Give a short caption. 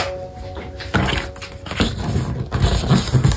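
Paper and card being handled and laid on a cutting mat.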